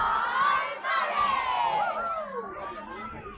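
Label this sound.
children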